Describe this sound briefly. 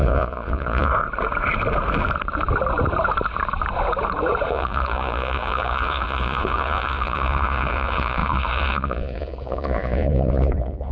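Muffled underwater sound of shallow river water being churned by feet digging a pit in the sandy bed: a heavy low rumble with many small knocks and scrapes.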